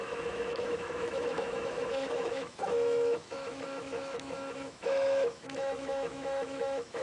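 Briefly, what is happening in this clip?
Stepper motors of a RepRap-style 3D printer whining as the print head moves while printing.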